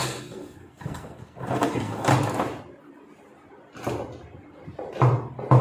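Plastic inner drum of a top-load washing machine knocking and scraping against the tub as it is lowered into place, in a run of irregular thumps.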